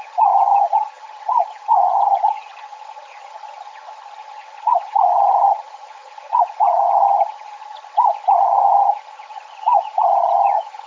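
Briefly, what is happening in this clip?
Ring-necked doves (Cape turtle doves) cooing: short, even, low notes repeated in quick groups of two or three, with brief pauses between groups.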